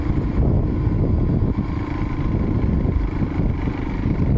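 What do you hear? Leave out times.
Motorcycle engine running steadily under way, its pitch holding level.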